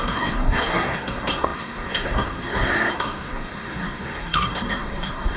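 Light, scattered metallic clinks and jingles from the hardware on a tracking dog's harness and lead as the dog moves along, with soft steps in the grass.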